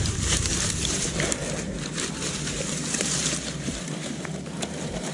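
Dry brush, grass and twigs rustling and crackling, with many small snaps, as kindling is gathered by hand from the undergrowth.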